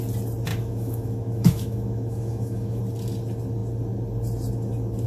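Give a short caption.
Steady low hum.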